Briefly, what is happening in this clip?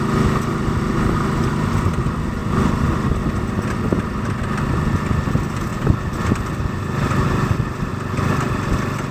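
Small vehicle engine running steadily while driving along the road, with wind and road noise from the open-sided vehicle.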